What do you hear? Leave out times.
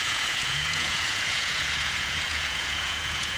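Battery-powered Plarail toy trains running on plastic track: a steady motor whir with rattling.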